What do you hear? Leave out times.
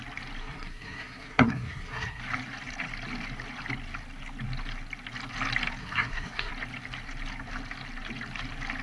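Water splashing and trickling around a K1 racing kayak being paddled.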